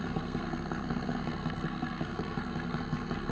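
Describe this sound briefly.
Cummins M11 straight-six diesel in a Freightliner FLD112 truck idling steadily.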